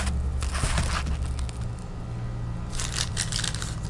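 Clear plastic bag crinkling in short bursts as a small sample jar is unwrapped from it, near the start and again about three seconds in, over a steady low hum.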